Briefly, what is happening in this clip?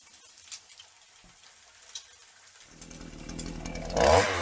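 A few faint clicks.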